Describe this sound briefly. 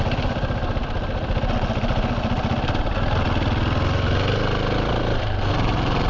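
Motorcycle engine running steadily while riding.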